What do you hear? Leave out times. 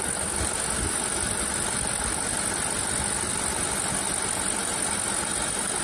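BMW X5's 4.8-litre V8 idling steadily, heard from the open engine bay, with the air conditioning on full as the refrigerant is charged.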